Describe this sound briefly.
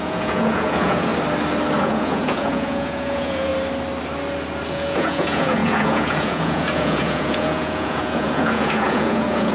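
Komatsu PC230-11 hydraulic excavator working under load: the diesel engine and hydraulic pumps run steadily with a whine that wavers in pitch, while the bucket digs into and scrapes rock and gravel, with knocks of stone at intervals.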